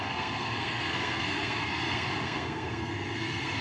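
Airbus A320-232's IAE V2500 turbofan engines running loud and steady as the airliner rolls down the runway after touchdown, a continuous rushing noise with a faint whine over it.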